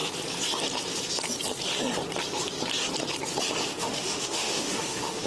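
Tissue paper rubbed briskly over a newborn Rottweiler puppy's wet body in repeated rustling strokes, stimulating a puppy born asphyxiated after its waters broke so that it starts breathing.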